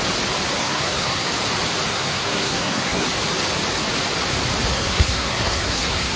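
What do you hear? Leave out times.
Waterfall pouring over a rock ledge onto boulders and into a pool: a steady, unbroken rush of falling water.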